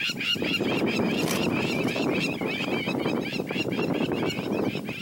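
Birds calling in quick, repeated high chirps, several a second, over a steady low rumble.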